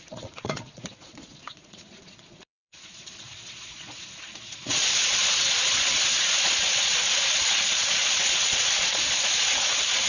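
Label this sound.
frying food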